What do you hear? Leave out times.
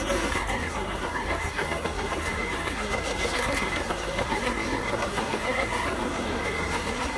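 Heavy construction machinery running steadily with a deep engine drone, while a reversing alarm beeps in regular pulses through much of it.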